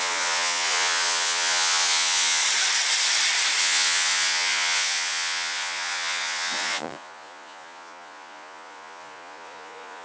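A loud, steady hiss with no distinct events. It cuts off abruptly about seven seconds in, leaving a much quieter steady hiss.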